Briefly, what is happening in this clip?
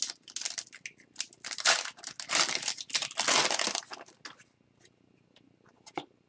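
Foil wrapper of an O-Pee-Chee Platinum hockey card pack being torn open and crinkled by hand.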